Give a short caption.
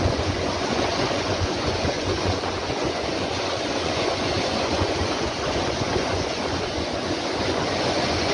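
Muddy canal water rushing and churning over a fall, a steady, unbroken wash of white-water noise.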